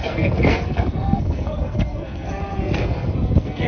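Indistinct voices of people talking, over a low rumble of wind on the microphone.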